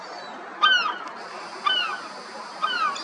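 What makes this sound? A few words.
bird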